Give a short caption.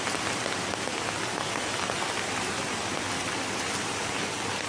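Steady rain, with many separate drops pattering sharply on nearby water and leaves.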